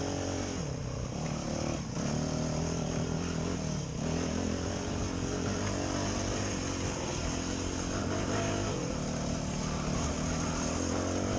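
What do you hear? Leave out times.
Yamaha dirt bike engine, heard from the rider's helmet, revving hard with its pitch climbing and dropping over and over as the throttle is opened and shut along the trail.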